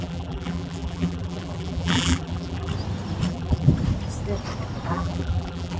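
Horse trotting on a sand dressage arena, its hoofbeats soft and muffled, with two short breathy snorts about two seconds apart, one at the start and one a little after one and a half seconds in.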